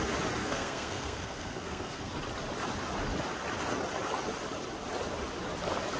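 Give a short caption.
Heavy sea surf: large waves breaking and washing up a pebbly beach.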